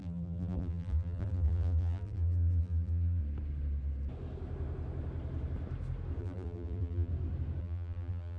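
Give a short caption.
Car engine idling with a deep, steady exhaust rumble, its pitch shifting a few times.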